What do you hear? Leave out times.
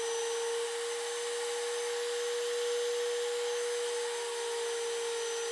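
Compact router running at full speed with a steady high whine, its bit cutting into a wooden block as it is guided back and forth.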